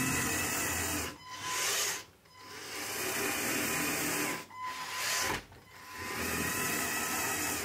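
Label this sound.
toy robot motor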